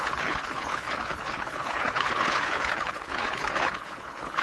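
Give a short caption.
Wind buffeting the microphone of a camera on a moving motorcycle, over steady road and traffic noise.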